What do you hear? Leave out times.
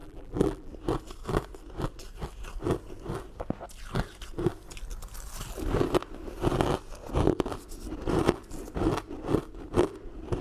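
Refrozen ice chunks coated in matcha powder being bitten and chewed: a continuous, irregular crunching and crackling.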